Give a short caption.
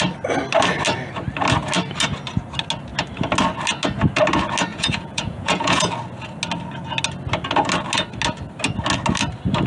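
The adjusting screw of a 2002 Dodge Neon's rear drum brake being turned, in irregular runs of rapid clicks with short pauses. The screw is being wound in to draw the brake shoes together and take tension off the return springs.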